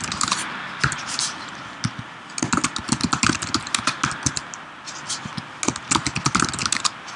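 Typing on a computer keyboard in a few quick bursts of keystrokes with short pauses between them.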